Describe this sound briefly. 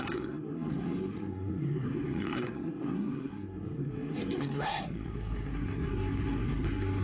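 Dodge Charger's V8 exhaust, revved repeatedly at a standstill, with long held revs and drops back toward idle between them.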